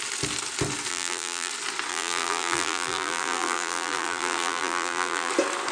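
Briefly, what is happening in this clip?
Fresh leaf spinach sizzling as it is tipped into hot olive oil with softened onion and garlic in a pot.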